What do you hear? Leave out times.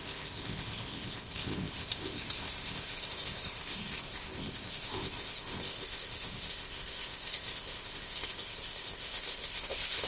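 Whole spices, bay leaves and chillies sizzling steadily in hot oil in a steel pot.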